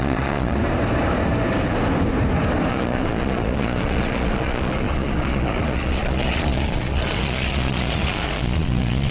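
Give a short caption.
Airbus A380 airliner on final approach passing low overhead: the loud, steady rumble of its four jet engines.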